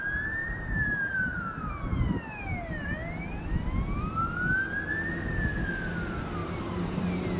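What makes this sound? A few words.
siren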